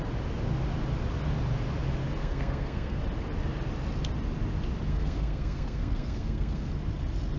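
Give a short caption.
Steady low rumbling noise while riding a bicycle: wind on the microphone mixed with road traffic.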